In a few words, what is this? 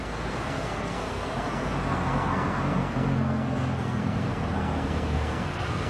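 vehicle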